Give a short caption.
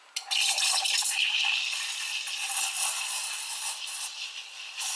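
Gaggia Classic's steam wand steaming milk in a stainless steel jug.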